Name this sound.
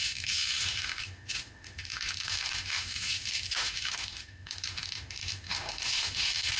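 plastic wrapping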